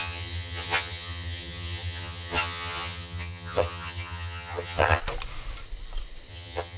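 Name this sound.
pouring water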